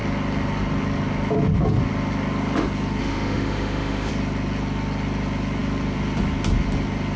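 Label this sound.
electric drill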